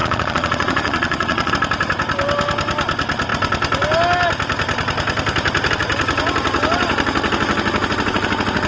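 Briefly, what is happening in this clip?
Two-wheel walking tractor's single-cylinder diesel engine running hard and steady with a fast, even knocking beat, under load as it drags a sack-laden trailer through deep mud.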